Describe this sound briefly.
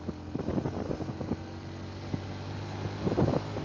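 Motorbike engine running steadily as the bike climbs a hill road, its note rising slowly.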